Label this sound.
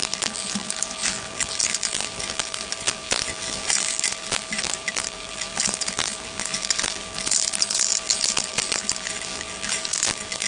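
bolts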